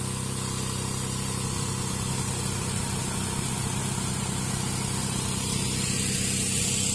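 An engine running steadily with a low, even hum, over a constant hiss of water and air gushing up out of a borewell casing.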